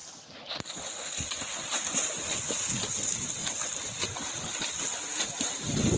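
Water splashing from swimmers doing front crawl in a pool. It starts suddenly after a short lull about a second in, under a steady high hiss.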